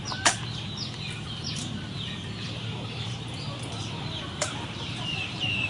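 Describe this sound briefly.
Cleaver chopping pork into mince on a wooden chopping board.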